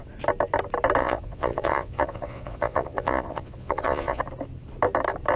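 Footsteps crunching on dry leaves, twigs and bare dirt at a walking pace, about two crackling steps a second.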